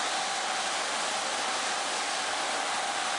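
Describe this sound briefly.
Automatic carpet washing machine running: rotating brush heads scrub a soaked rug under spraying water jets. The machinery and water make a steady hiss with a constant mid-pitched whine.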